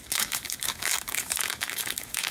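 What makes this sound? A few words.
booster pack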